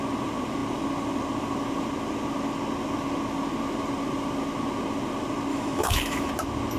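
Steady hum of a truck running with its heater on, heard from inside the cab. About five and a half seconds in, a single sharp crack of a Marlin Glenfield Model 60 .22 LR rifle shot, followed by a couple of faint clicks.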